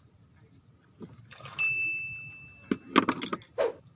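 Fishing rod and spinning reel being handled on a bamboo platform: a cluster of sharp clicks and knocks in the last second and a half. About two seconds in, a single steady high beep sounds for about a second.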